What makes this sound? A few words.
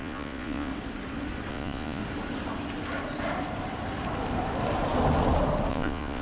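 wind noise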